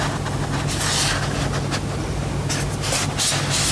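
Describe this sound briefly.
Knit-gloved hands handling and turning a cardboard retail box, the gloves rubbing and sliding over the box in several scratchy bursts, over a steady low hum.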